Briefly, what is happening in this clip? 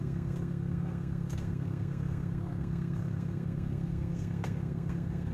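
A machine running with a steady low hum, with a few faint clicks.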